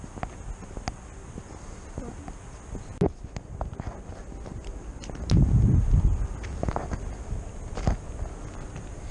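Footsteps through tall dry grass and brush, with scattered clicks and knocks, the sharpest about three seconds in. A louder low rumble on the microphone runs for about a second and a half just before the middle of the second half.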